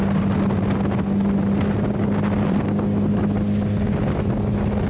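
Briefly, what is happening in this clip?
Motorboat's engine running at a steady speed, a constant low hum, with wind buffeting the microphone.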